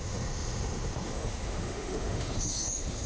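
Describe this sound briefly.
A passenger train's coaches running along the track, heard from an open coach window: a steady rumble and clatter of steel wheels on the rails.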